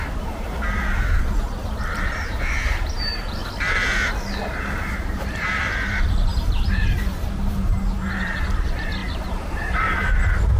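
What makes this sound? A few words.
rook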